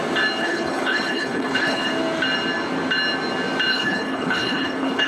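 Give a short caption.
Amtrak ACS-64 electric locomotive and its passenger cars rolling into the station.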